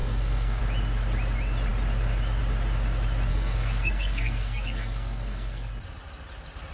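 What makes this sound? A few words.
birds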